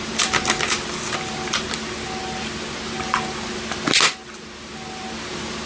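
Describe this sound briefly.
Small plastic container of diamond-painting drills being handled.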